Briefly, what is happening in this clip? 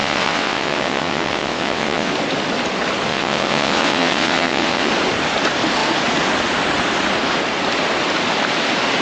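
Sea surf washing and breaking in shallow water.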